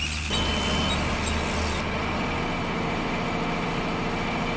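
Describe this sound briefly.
John Deere tractor's diesel engine running steadily at working speed in the field.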